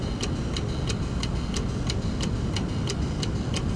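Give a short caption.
Brass mechanical clock movement ticking steadily, its escapement giving a regular, even run of sharp ticks.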